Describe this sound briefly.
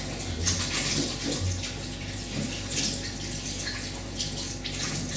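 A tap running into a sink while hands are washed, a steady splashing hiss.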